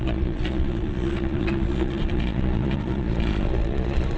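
Goggomobil's two-stroke twin-cylinder engine running steadily as the small car drives slowly, heard from inside the car.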